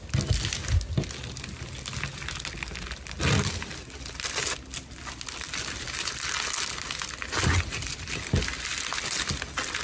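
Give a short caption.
Foam-bead slime (floam) being pressed and squeezed by hand: a continuous fine crackling of the beads, broken by several louder squishy presses.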